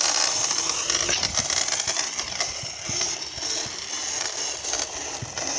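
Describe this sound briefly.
Rushing, crackling wind and handling noise on a handheld phone microphone outdoors.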